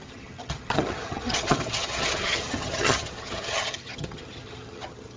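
Rustling and scraping of a small cardboard gift box being handled and its lid pulled off, with a few light knocks, for about three seconds.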